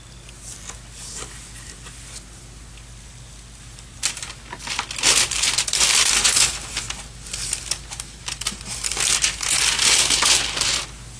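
Plastic crinkling and rustling in two spells of a few seconds each, the first loudest about six seconds in, the second broken into quick bursts before stopping near the end.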